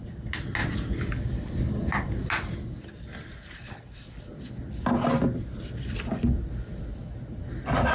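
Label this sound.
button clicks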